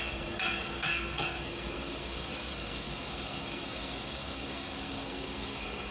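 Four quick, sharp metallic knocks in the first second and a half, then a steady mechanical hum and hiss of workshop background noise.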